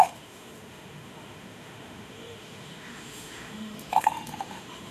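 A thin stream of water pours from a plastic bottle into a small glass of sodium polyacrylate powder. There are short splashy drips right at the start and again about four seconds in.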